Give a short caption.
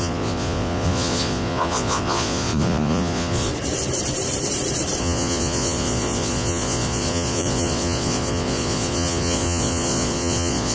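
A bristle brush scrubbing alcohol across the solder-ball side of a reballed BGA graphics chip to clean off flux residue. The scrubbing comes in two long scratchy spells.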